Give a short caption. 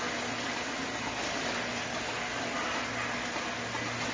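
Automatic rotary pouch-packing machine and the packing line around it running.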